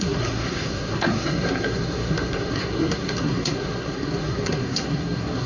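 Gas engine of a hybrid remote-control mower running steadily, with a few sharp metallic clicks as the cutting-deck height lever is moved to a lower setting; the loudest click comes about half a second in, and others near the middle and end.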